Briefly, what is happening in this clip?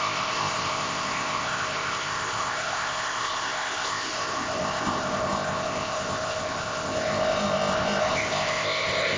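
Small CNC woodturning lathe running: a steady motor whine over machining noise.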